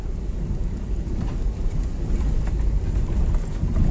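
Car driving, a steady low rumble of engine and road noise with a few faint knocks.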